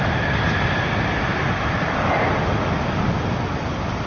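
Twin Pratt & Whitney PW4062 turbofans of a Boeing KC-46 tanker at takeoff thrust as it lifts off on a touch-and-go: steady jet engine noise with a high whine that fades about two seconds in, the whole sound slowly growing fainter as it climbs away.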